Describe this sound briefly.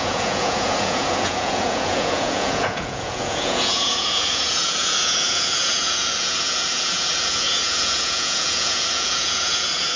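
1325 ATC CNC wood router at work, its spindle and gantry running with a steady machine noise while it machines a wood panel.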